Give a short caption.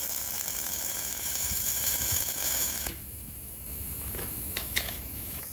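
MIG welding arc crackling steadily as a steel trunnion ball mount is welded onto the grader's A-frame, the arc breaking off briefly several times between runs.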